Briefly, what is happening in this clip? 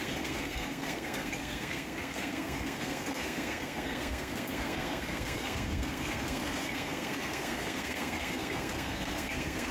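Steady rain falling, a continuous hiss full of small drop ticks.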